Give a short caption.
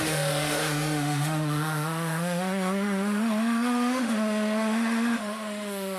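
Renault Mégane Maxi rally car engine, a naturally aspirated two-litre four-cylinder, revving hard at full throttle. Its pitch climbs and drops back with each gear change.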